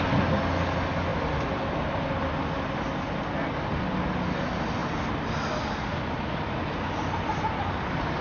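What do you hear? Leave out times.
Steady road traffic mixed with the diesel engines of a wheel loader and a skid-steer loader running.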